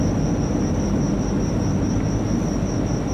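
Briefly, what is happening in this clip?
A cricket trilling steadily, a high, evenly pulsing tone, over a low background hum.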